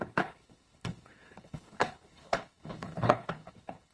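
Hard plastic knocks and clacks as a cut Milwaukee Packout crate and a loose plastic piece are handled and pushed into place, about half a dozen irregular strikes with short quiet gaps between them.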